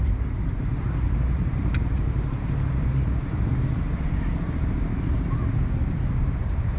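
Steady low rumble of city road traffic, vehicles running past.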